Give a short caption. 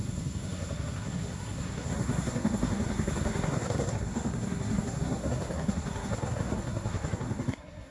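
CH-47 Chinook tandem-rotor helicopter hovering low over water: a heavy, rapid rotor beat mixed with the rush of rotor wash.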